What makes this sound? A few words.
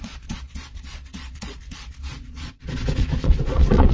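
scrubbing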